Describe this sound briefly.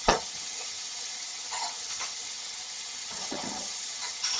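Thin slices of marbled beef ribeye sizzling on an electric griddle, a steady frying hiss.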